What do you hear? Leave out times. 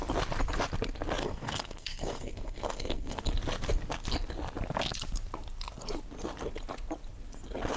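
A person chewing and crunching mouthfuls of large pleated dumplings dipped in chili sauce, a steady run of crunchy bites and chews with a couple of short pauses.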